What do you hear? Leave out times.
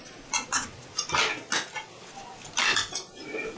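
Oracle cards being shuffled and handled by hand.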